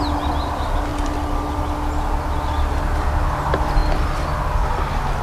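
Outdoor ambience with a low steady rumble and birds chirping faintly. A few scattered footsteps or knocks on gravel and metal come through now and then.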